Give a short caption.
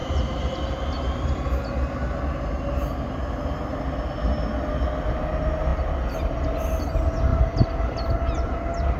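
A Class 465 Networker electric multiple unit accelerating away, its traction motors whining in several tones that climb steadily in pitch as it gathers speed.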